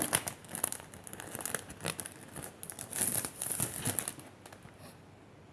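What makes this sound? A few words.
plastic packaging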